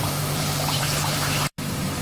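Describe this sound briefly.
Medu vada batter frying in a pan of hot oil.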